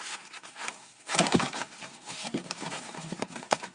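Brown packing paper crinkling and rustling, with knocks against a cardboard shipping box, as a hand digs a candle jar out of the box. The loudest crunch comes about one and a half seconds in.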